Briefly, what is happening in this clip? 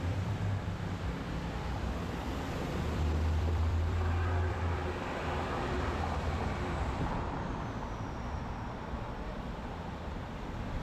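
Road traffic on a city street heard from a moving bicycle: a steady rumble of passing cars.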